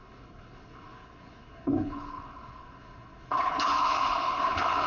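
Racquetball shots in an enclosed court: a sharp crack of ball on racquet and wall about two seconds in, then louder, quick hits in the second half, each ringing on in the court's echo.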